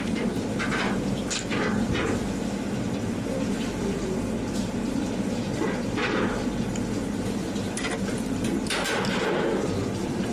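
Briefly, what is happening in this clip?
Restaurant kitchen working noise: a steady hum under scattered clinks and knocks, with a few short hissing bursts.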